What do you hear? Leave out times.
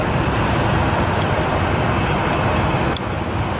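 Jet airliner engines running: a steady, loud noise with a faint whine in it. It drops suddenly.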